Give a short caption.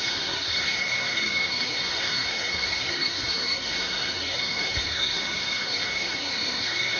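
Jet airliner's engines running.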